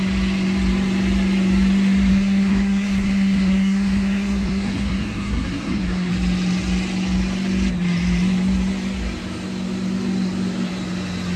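Lifted mud truck's big engine running steadily as the truck creeps past, its pitch dipping briefly about seven and a half seconds in. A low thump pulses about twice a second under it and fades out near the end.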